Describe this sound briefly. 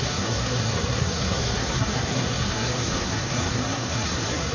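Steady cockpit noise of a Cessna Citation Bravo business jet on final approach: an even low rush of airflow and engine noise from its two Pratt & Whitney Canada PW530A turbofans, with a faint steady high whine.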